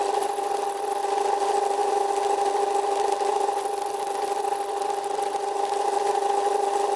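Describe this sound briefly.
Metal lathe running with a steady whine.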